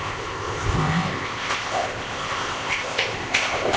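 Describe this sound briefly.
Ice hockey play in a rink.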